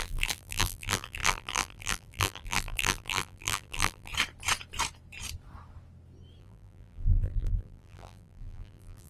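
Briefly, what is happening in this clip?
Hand-twisted salt and pepper mills grinding.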